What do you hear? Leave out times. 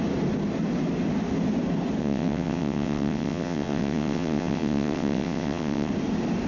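Moscow Metro Oka (81-760/761) train running between stations, heard from inside the car: a steady, unbroken rumble of wheels and running gear.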